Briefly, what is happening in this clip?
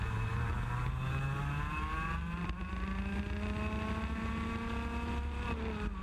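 IAME X30 125cc two-stroke kart engine at racing speed, heard onboard. Its note climbs gradually down the straights and drops sharply under braking into corners, several times over.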